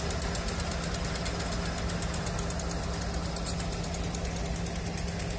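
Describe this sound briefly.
A Class 56 diesel locomotive's V16 engine running steadily with a low hum.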